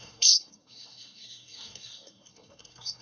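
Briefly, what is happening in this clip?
Pet parrots, lovebirds and cockatiels, calling.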